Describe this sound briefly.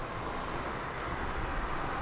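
Street traffic: a car drives past.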